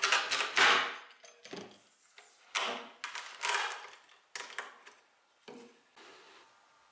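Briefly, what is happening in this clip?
Old glued wooden joints of an antique Biedermeier chair being worked loose by hand and with a metal scraper: an irregular run of wooden knocks, creaks and scraping.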